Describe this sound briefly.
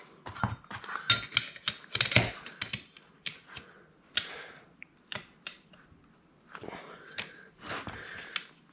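Steel parts of an NP435 transmission mainshaft clinking and knocking as the first-and-reverse sliding gear is worked on the shaft's splines: irregular metallic clicks, some ringing briefly.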